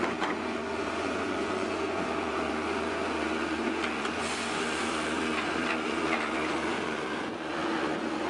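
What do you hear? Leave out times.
Diesel engine of a Cat 308 compact excavator running steadily under working load while it digs in mud, its pitch shifting a little as the hydraulics take load. A few short knocks stand out over the engine.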